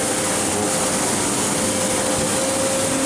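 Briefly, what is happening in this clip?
Steady hiss and hum of machine-shop machinery running, with one constant tone held over the noise.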